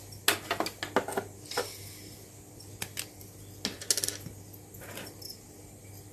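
Light, scattered clicks and taps of small plastic containers and lids being handled: a few in the first two seconds and a quick cluster about four seconds in.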